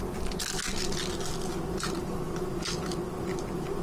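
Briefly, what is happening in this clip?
Cats playing with a yarn pom-pom on a rug by a cardboard box: scattered short crinkly rustles and scratches in clusters, over a steady low hum.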